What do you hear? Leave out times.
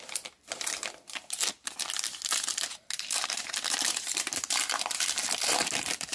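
A Topps Stadium Club Chrome foil card pack crinkling as it is handled and torn open.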